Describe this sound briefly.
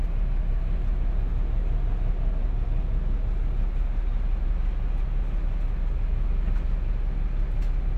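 Steady low rumble of a bus's idling diesel engine heard from inside the cabin.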